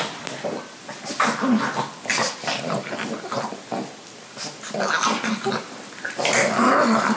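Pugs play-fighting: irregular bursts of snuffly breaths, grunts and growls, with one sharp click about half a second in.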